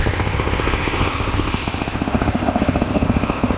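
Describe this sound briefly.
Steam traction engines at a steam show.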